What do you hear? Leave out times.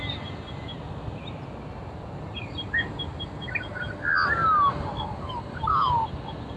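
Birds calling.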